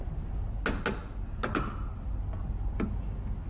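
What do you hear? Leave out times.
Irregular clicks, taps and knocks from a hand wrench and the plastic tail-light housing being handled as the rear light assembly is unbolted and lifted out, over a low steady hum.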